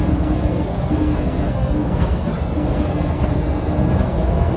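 Inside an airport people-mover train (DFW Skylink) running along its elevated guideway: a steady low rumble from the running gear, with a faint hum that comes and goes.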